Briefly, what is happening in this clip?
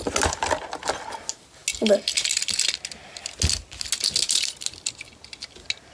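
Small die-cast metal toy cars clicking and clinking as they are handled and set down together, a string of irregular light taps.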